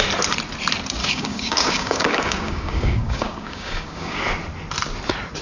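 Clicks, knocks and light clatter of parts being handled and worked loose by hand on a BMW S50B32 inline-six engine. The sharpest knocks come in the first half.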